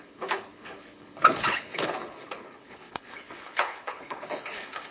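Irregular footsteps and knocks from a handheld camera being carried, with one sharp click a little after three seconds in.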